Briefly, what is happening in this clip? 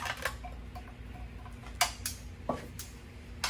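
Metal tongs and small metal containers clinking and tapping against a frying pan as garlic is added to hot oil and stirred, many short sharp knocks over a steady low hum.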